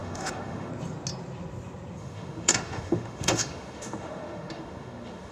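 Steel try square and wooden block handled on a workbench during marking out: a few light clicks, then a sharp knock a little under two and a half seconds in, the loudest sound, followed by a short cluster of knocks about half a second later.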